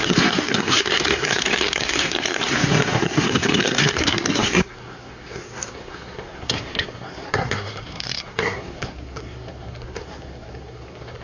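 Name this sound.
butter dropping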